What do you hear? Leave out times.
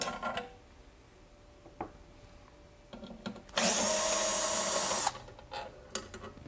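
Cordless electric screwdriver backing flathead screws out of the grinder's discharge chute housing.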